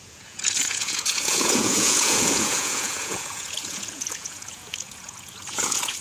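A dog splashing through river water as it swims: heavy splashing starts about half a second in, is loudest a second later and fades as it settles into paddling, with a few more splashes near the end.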